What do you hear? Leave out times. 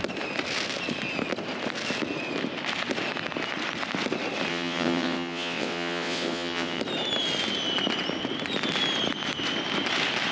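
Many fireworks and firecrackers going off at once across a city: a dense, unbroken crackle of pops and bangs.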